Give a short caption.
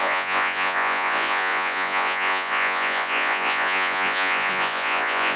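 Audience applauding in a burst that starts suddenly and carries on steadily.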